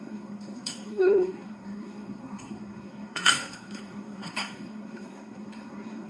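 Metal spoon clinking against a ceramic plate: a few sharp clinks with a short ring, the loudest two about a second apart near the middle, over a steady low hum.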